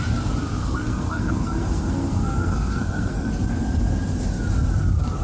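Emergency vehicle siren, first in a quick yelp of rapid rising-and-falling whoops, then changing about two seconds in to a slow wail that rises and falls.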